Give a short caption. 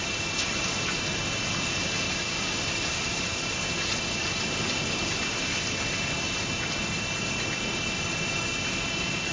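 Superior 48-inch Razertail truck unloader running steadily as asphalt millings are unloaded from a bottom-dump trailer.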